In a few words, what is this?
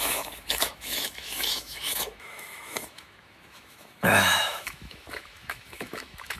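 noodle slurping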